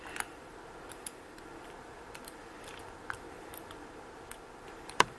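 Small, scattered metallic clicks of a lock pick and tension wrench working in the keyway of a trigger lock, with one louder sharp knock near the end.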